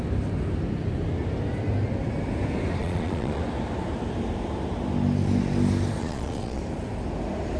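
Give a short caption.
Steady low rumble of a motor vehicle, swelling and easing a few times.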